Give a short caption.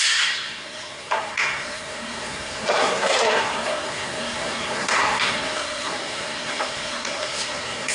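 PEX tubing, fittings and hand tools being handled on top of a water heater tank: scattered light clicks and clatters with short rustling scrapes.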